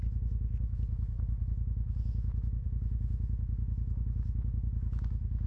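Polaris RZR Pro XP side-by-side's parallel-twin engine running steadily with an even, rapid pulse and no revving, as the machine drives along a trail.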